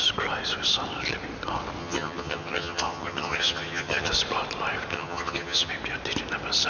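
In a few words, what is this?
whispering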